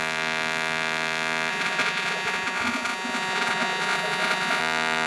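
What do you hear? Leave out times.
AC TIG welding arc from a YesWelder CT2050 on an aluminium fuel tank: a steady electric buzz with many evenly spaced overtones, held without a break.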